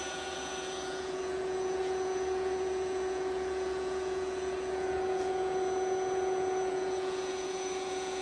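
Indramat HVE04.2 power supply and HDS03.2 servo drive powered up on test: a steady fan-like rush with a constant whine under it. It grows a little louder about two seconds in and again around five seconds.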